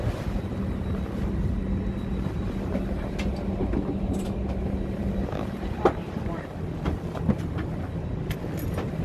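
Steady low rumble of an airliner cabin at the gate during boarding. A steady hum stops a little past halfway, and scattered clicks and knocks come from the phone rubbing in a pocket or being handled.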